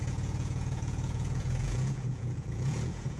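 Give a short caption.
Vintage Bentley's engine being started.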